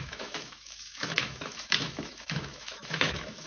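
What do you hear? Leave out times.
Chimney-sweep brush on a pole being pushed about inside a chimney flue: rough, irregular scraping and rattling, with twigs knocked loose and dropping into the fireplace as the blocked flue is cleared.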